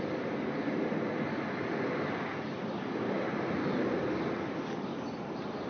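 Polybahn funicular car rolling along its cable-hauled track, a steady rumble that swells a little about four seconds in.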